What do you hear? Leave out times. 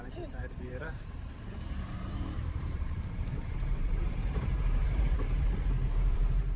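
Truck engine running, heard from inside the cab as it drives along a rough dirt road.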